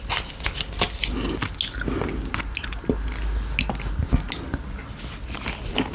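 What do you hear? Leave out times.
Close-miked eating of steamed crab: chewing and biting, with many sharp crunches and clicks.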